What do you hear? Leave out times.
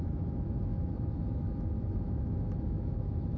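Jet airliner cabin noise at a window seat during the descent.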